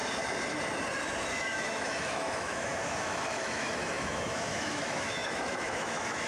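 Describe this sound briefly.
Freight train of autorack cars passing close at speed: a loud, steady noise of steel wheels running on the rails.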